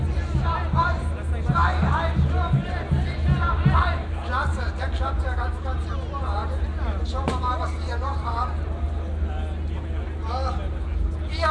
Spandauer str. / Alex - einstimmen zur demo
11.10.2008 14:20 probe